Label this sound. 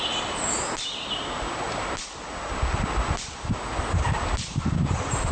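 woodland ambience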